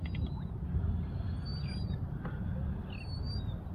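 Steady low rumble of a small boat sitting on open water, with faint, thin, high bird whistles twice, about a second and a half and three seconds in.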